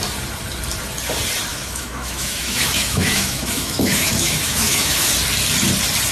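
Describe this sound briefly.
Water running steadily, with scattered short knocks and a few brief higher-pitched sounds.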